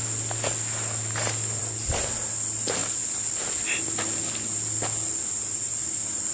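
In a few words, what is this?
insects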